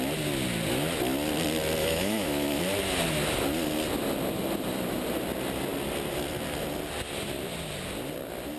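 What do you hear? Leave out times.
Motocross bike's engine revving up and down again and again as it is ridden hard round a dirt track, heard from the rider's helmet camera.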